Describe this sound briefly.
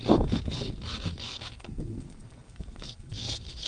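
Wind gusting over the microphone of a camera mounted on a handheld foam model plane, mixed with scraping and rubbing as the foam airframe is handled. It comes as irregular hissing rushes with a few dull knocks, and no motor sound.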